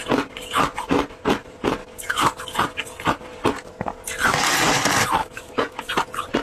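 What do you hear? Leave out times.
Crushed flavoured ice crunched and chewed in the mouth, close to clip-on microphones: a rapid, continuous run of crunches.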